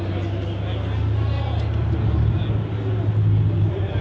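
Ford GT's V8 engine running at low revs in a steady, deep rumble as the car rolls slowly closer, growing gradually louder.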